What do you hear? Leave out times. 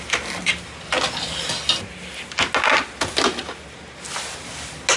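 Scattered clicks and knocks of a small flat-screen TV being handled and fitted onto a black articulating wall-mount arm, plastic and metal tapping together.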